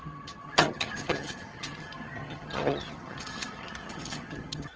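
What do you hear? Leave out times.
Clicks and clunks of a Chevrolet SSR's tailgate handle and latch as the tailgate is opened.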